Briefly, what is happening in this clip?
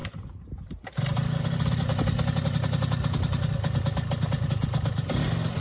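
1994 Piaggio Zip scooter's air-cooled two-stroke engine, fitted with a 70cc cylinder, started for the first time.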